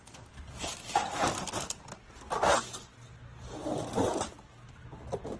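A sea otter on a small moored boat: irregular bursts of scrabbling and rubbing with a few squeaky sounds, roughly one every second.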